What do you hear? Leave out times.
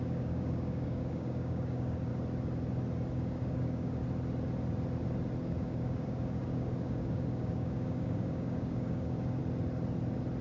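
Cabin drone of a small high-wing propeller plane in flight: the engine and propeller running steadily at one unchanging pitch.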